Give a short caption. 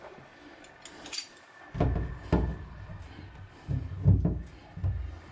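Pliers gripping and tightening the plastic clamp band on a front-loading washing machine's door gasket. Irregular clicks and dull knocks against the machine's front panel.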